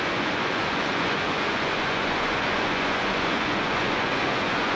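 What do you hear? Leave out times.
Shōmyō Falls and the neighbouring Hannoki Falls: the steady, unbroken rush of a tall waterfall's water plunging onto the gorge floor.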